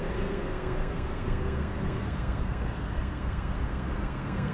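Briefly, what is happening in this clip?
A motor scooter passing close by.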